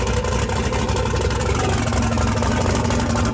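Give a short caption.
Turbocharged 5.3 L LS V8 with a Summit stage 2 camshaft idling cold in a third-generation Camaro, a steady, loud idle.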